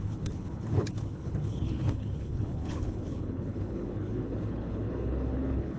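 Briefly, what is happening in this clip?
A car being driven, heard from inside the cabin: a steady low rumble of engine and road noise, with a few faint clicks.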